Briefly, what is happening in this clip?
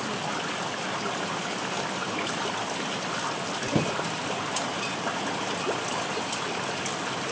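Steady rain falling and dripping.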